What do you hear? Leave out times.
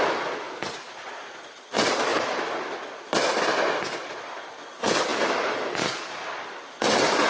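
Raccoon Night Raider 19-shot consumer fireworks cake firing.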